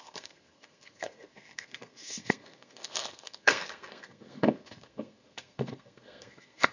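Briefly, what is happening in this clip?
Plastic toy test tubes being opened one after another: irregular sharp clicks and knocks as the blue plastic caps come off and the tubes are handled, with cellophane-wrapped figures crinkling as they are shaken out onto a pile of wrapped packs.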